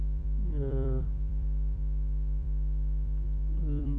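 Steady electrical mains hum on the recording, a constant low drone throughout. A man's voice holds one drawn-out sound, falling in pitch, about a second in, and speaks again near the end.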